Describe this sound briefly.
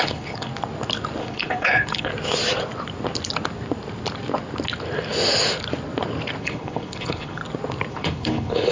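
Close-up chewing and biting of roti rolled with egg and chicken curry: a steady run of short mouth clicks and smacks.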